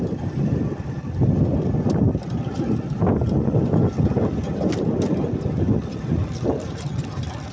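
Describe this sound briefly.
Motorcycle engine running while riding along a sandy dirt track, an uneven rumble with wind noise on the microphone.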